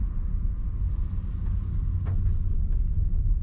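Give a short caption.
Steady low road and engine rumble heard inside a Suzuki car's cabin as it drives.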